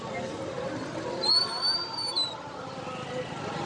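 Procession crowd voices with motorcycles and scooters riding past. A shrill steady high tone lasting about a second comes about one and a half seconds in.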